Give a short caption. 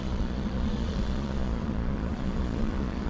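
City street traffic noise: a steady rumble of passing vehicles under a constant low hum.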